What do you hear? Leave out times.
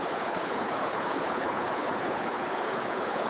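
Model 230 vertical bandsaw, fitted with a 3/4-inch scallop-edge knife blade running at about 3,000 feet per minute, slicing through starch-based foam with a loud, steady hiss.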